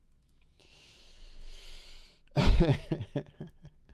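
A man's long breath, then a short burst of laughter about two and a half seconds in: a few quick pulses lasting under a second.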